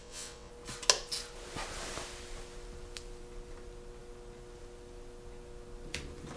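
Hand trigger spray bottle squirting soap-and-water solution onto a painted metal panel: several short hissing squirts in quick succession in the first second and a half, the sharpest about a second in, then a softer longer hiss. After that, quieter handling sounds of the wet vinyl decal and its backing paper, with a short stroke just after six seconds, over a faint steady hum.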